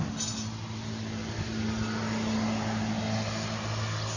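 A sharp thump at the start, then a motor vehicle's engine humming steadily, growing a little louder about two to three seconds in and easing off again.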